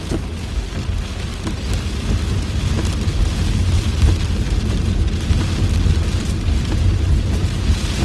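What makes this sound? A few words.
rain on car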